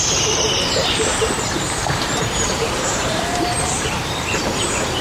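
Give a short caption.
Eurasian nuthatch calling: faint, high, repeated notes and rapid trills. The title takes these for alarm or distress calls at a cat.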